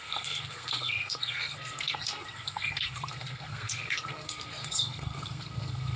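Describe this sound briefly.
Samosas deep-frying in hot ghee: the fat sizzles and crackles with scattered sharp pops as a slotted metal spoon turns them.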